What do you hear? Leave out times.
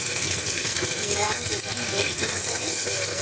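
Potato sticks frying in hot oil in an aluminium pot, a steady sizzle with occasional faint scrapes of stirring.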